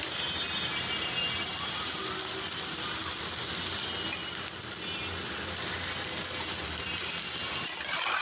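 Chunks of boiled meat sizzling steadily in a wok-style pan over a gas burner, being stirred and turned with a metal spatula. The meat is frying in its own fat without added oil.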